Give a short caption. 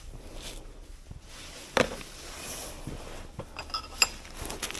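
Glass jars on a store shelf clinking as a gloved hand handles them.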